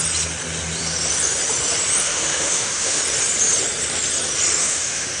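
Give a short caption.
Several electric dirt-modified RC cars with 17.5-turn brushless motors running laps, their motors and gears making a steady high-pitched whine that wavers as the cars circle.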